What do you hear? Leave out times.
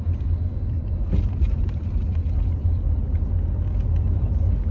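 Steady low road rumble heard inside a moving car's cabin, with a few light clicks over it.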